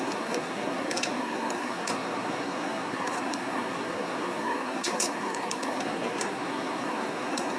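Small sharp plastic clicks and taps as the parts of a snap-together model airliner are handled and pressed together, about half a dozen, the loudest a little before the middle, over a steady background hiss.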